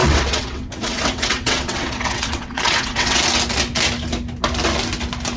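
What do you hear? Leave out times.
Rustling and crinkling of a durag's fabric as it is pulled on and its ties are drawn round and knotted at the back of the head.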